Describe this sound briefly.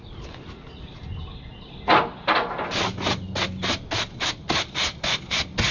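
A Wood-Mizer LT bandsaw mill running, its band blade edging a stack of boards.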